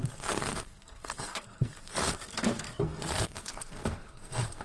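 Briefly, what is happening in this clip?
Plastic net wrap being pulled and peeled off a round hay bale, crinkling, crackling and tearing against the dry hay in a quick, irregular run of rustles.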